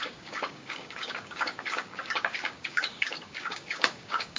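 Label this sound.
cat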